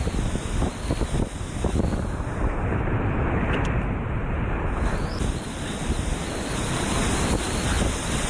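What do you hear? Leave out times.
River rapids rushing and crashing loudly and steadily around a whitewater kayak, heard up close from the boat, with a low rumble of buffeting on the camera's microphone.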